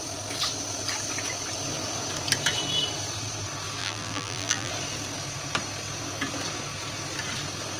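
Soaked rice being tipped into a large steel pot of water and stirred with a metal ladle: water sloshing, with scattered sharp clinks of the ladle against the pot.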